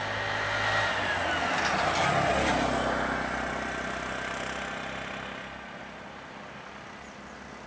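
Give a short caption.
Motor vehicle engines running on the road.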